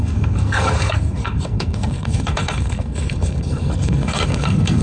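Two small screws being driven in by hand to hold the electrical connector on a Lexus GX470 center differential actuator: a run of light, irregular clicks and ticks from the tool on the screws and housing.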